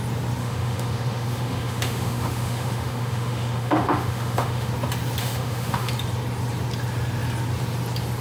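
Low steady hum of a quiet room with a few faint ticks, and about halfway through a single short knock of a whisky tasting glass being set down on the desk.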